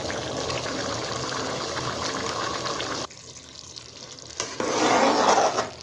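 Pot of rice and peas boiling steadily, with most of the water cooked off, the bubbling cutting off suddenly a little over two and a half seconds in. About four and a half seconds in, a steel ladle stirs through the wet rice for about a second.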